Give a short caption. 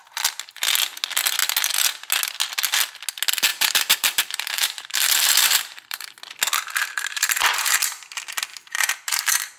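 A soft rubbery squishy toy is squeezed and handled, giving a string of short separate squishing and tapping sounds.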